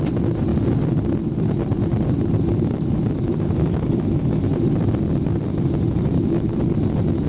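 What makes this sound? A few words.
jet airliner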